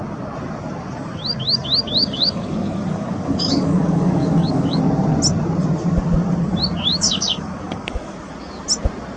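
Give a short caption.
Double-collared seedeaters (coleiros) singing.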